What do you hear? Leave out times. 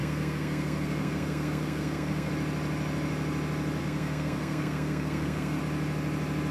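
Steady drone of running ship's engine-room machinery: a low hum with a faint, rapid pulsing tone above it.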